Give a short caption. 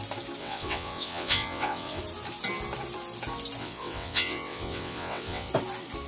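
Sliced onion and chopped garlic sizzling as they fry in a large pot, stirred with a spatula.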